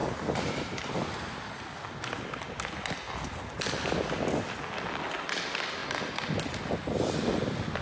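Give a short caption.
Ice skate blades scraping and carving on rink ice, with repeated knocks from a hockey stick and puck during stickhandling.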